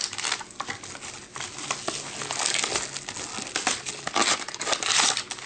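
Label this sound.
plastic wrap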